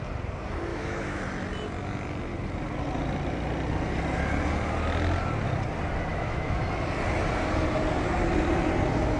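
Road traffic on a busy city road: a steady rumble of cars and motorcycles passing, with faint engine hums, swelling slightly in the middle.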